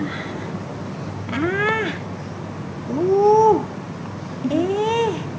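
A baby giving short whiny cries, three in a row about a second and a half apart, each rising then falling in pitch.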